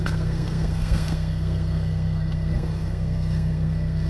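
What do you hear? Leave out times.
A steady low mechanical hum of running machinery, with a few brief clicks and taps scattered through it.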